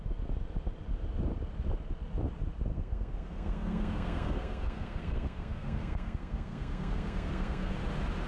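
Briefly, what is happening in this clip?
Wind buffeting the microphone of a moving motorcycle, over the rumble of its engine and tyres.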